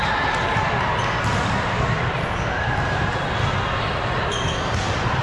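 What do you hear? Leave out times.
Volleyball rally on an indoor hardwood court: sharp ball hits echo in a large gym over a steady rumble of hall noise and voices.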